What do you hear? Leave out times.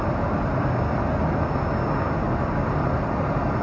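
Dust filter mesh tube forming machine running steadily, a continuous mechanical noise with a faint high whine held on one pitch.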